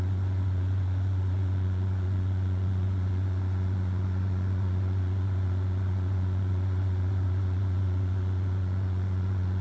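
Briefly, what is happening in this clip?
Cabin drone of a Bombardier Dash 8 Q400 turboprop in flight: a loud, steady, deep propeller and engine hum.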